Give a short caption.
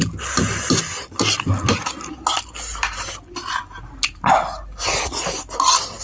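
Close-miked eating sounds: a mouthful of chow noodles being chewed, with a utensil scraping and clicking against the plate, giving many sharp little clicks and scrapes throughout.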